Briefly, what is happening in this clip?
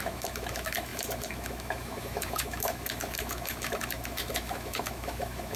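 Typing on a handmade keyboard: a fast, uneven stream of key-switch clicks and clacks as the keys are pressed.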